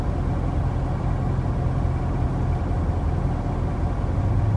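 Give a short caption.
Steady low hum of a car running slowly or idling, heard inside the cabin.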